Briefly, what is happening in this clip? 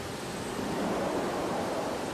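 Steady loud industrial noise from aluminium plant machinery: an even rushing hum with a faint high whine.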